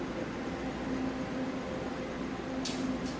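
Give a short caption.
Taiwan Railways passenger cars rolling slowly past on the rails, with a steady hum underneath the running noise.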